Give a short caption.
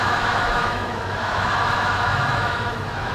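Steady faint background hiss and low hum of the recording, with no voice.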